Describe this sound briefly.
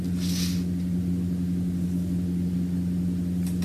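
Pencil scratching on paper along a ruler as lines are drawn: a few short strokes.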